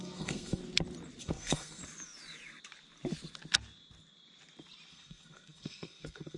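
Baitcasting reel being wound in: a steady gear whir at first, then scattered sharp clicks and knocks as the reel and rod are handled. A faint steady high tone comes in about four seconds in.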